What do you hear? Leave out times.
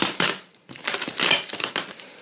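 Clear plastic packaging wrap crinkling and rustling in about six separate bursts as it is handled and pulled away.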